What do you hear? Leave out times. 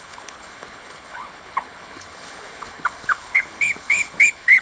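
Sixteen-day-old cocker spaniel puppies whimpering.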